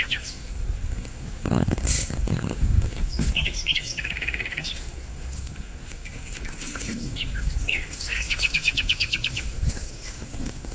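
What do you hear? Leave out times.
Small songbirds chirping and singing rapid trills in repeated short phrases.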